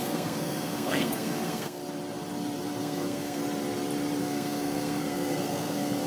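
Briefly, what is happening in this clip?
Small petrol-engine mini tiller (rotary cultivator) running steadily as it churns a wet sand-and-cement floor mix.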